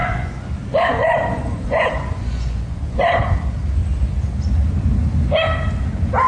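A puppy barking in short, high yaps, about seven spread irregularly, with a slightly longer bark near the end.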